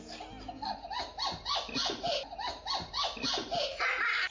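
A young boy laughing hard, a run of short falling 'ha' sounds about three a second that gets louder near the end.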